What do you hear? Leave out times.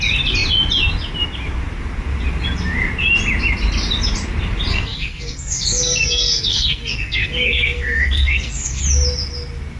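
Several songbirds singing and calling in short, quick phrases, over a low background rumble.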